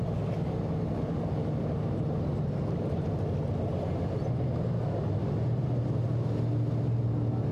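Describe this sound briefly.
Twin Evinrude 250 two-stroke outboard engines on a Hydra-Sports center-console boat running under way, a steady engine drone that shifts in pitch a few times, over the rush of water and wind.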